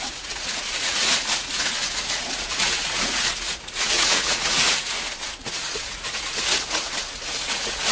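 Clear plastic bag crinkling and rustling in irregular flurries as it is handled around a heavy drill press head.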